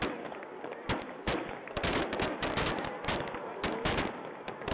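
Fireworks going off in a dense barrage: aerial shell bursts and crackling reports, several sharp bangs a second, with no let-up.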